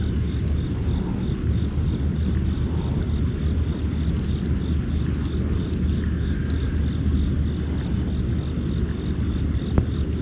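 Insect chirping steadily, a high pulse repeated about four to five times a second, over a steady low rumble.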